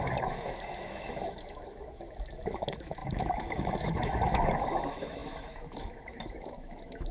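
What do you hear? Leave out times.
Scuba diver breathing underwater through a regulator.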